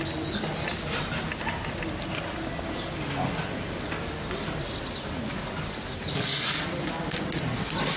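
Fingers scraping ground spice paste off a stone grinding slab and its stone roller, heard as two short rasping scrapes near the end, with faint birdsong in the background.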